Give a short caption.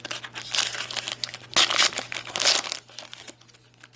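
Foil trading-card pack being torn open and crinkled by hand.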